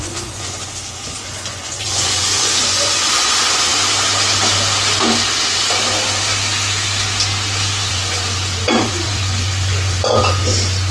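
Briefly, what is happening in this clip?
Boiled kidney beans being added to a pan of fried spice paste and stirred with a spoon.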